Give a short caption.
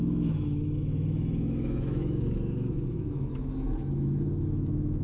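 Ford pickup truck's engine pulling hard in sport mode, heard from inside the cab, its pitch dropping and climbing again several times as it goes through the gears.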